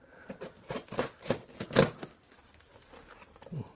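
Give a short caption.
Swiss Army knife slitting packing tape on a large cardboard box, with irregular rasping, tearing and crinkling of tape and cardboard as the box is opened.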